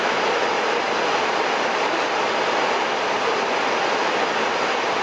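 Steady rushing noise inside an airliner's cockpit at cruise: airflow and ventilation noise at a constant level.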